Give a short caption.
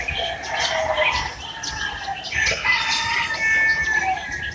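Morning bird chorus: many small birds chirping and singing, with a rooster crowing a few times in longer falling calls.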